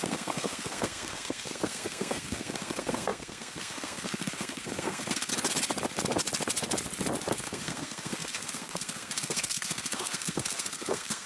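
Footsteps crunching and clattering over beach rocks and pebble shingle in quick succession, denser and sharper about halfway through and again near the end.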